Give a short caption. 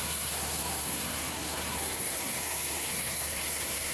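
Sawmill band saw running, its blade cutting through a trembesi (rain tree) log with a steady machine hum and hiss.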